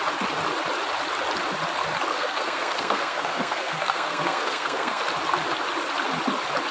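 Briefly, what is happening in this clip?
Small mountain stream running over rocks in little cascades: a steady rushing of water with gurgles and small splashes.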